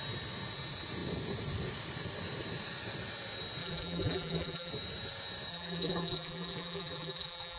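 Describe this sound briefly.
Align T-Rex 450 electric RC helicopter flying low, its motor and rotor giving a steady high-pitched whine.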